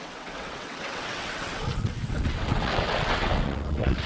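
Skis hissing and scraping over uneven spring snow during a descent, with wind buffeting the microphone; the sound grows louder about halfway through.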